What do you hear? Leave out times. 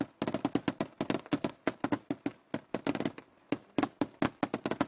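Daytime fireworks display: aerial shells bursting in coloured smoke.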